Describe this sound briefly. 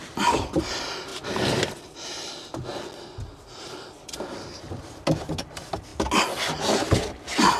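Irregular knocks, scrapes and rubs of PVC electrical conduit being pulled back through the wall cavity, with a person breathing hard.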